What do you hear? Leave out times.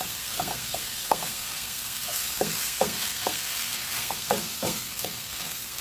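Ground turkey and diced onions sizzling in olive oil in a skillet.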